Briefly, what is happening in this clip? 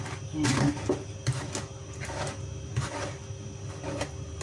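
Metal spoon scraping and tapping against a stainless steel wire-mesh strainer while pressing aloe vera gel through it: faint, irregular clicks and scrapes.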